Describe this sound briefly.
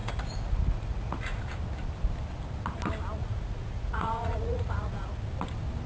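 Plastic bat hitting a swingball, a ball tethered to a pole: sharp, irregularly spaced whacks, about eight of them.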